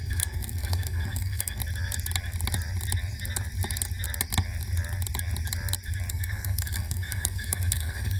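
Wood fire crackling, with frequent small snaps and pops from the burning logs and embers over a steady low rumble.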